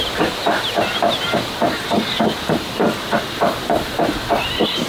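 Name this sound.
knife chopping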